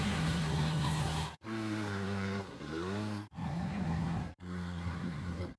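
Diesel engines of earth-moving machines running in a string of short clips, each cut off abruptly. In one clip the engine note dips and climbs back up.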